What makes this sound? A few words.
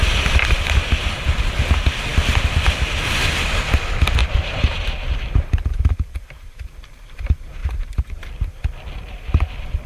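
mountain bike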